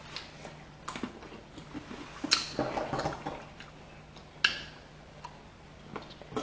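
Cherries being picked and eaten: scattered soft clicks and wet chewing sounds, with sharper clicks about 0.8, 2.5 and 4.5 seconds in, over a faint steady hum.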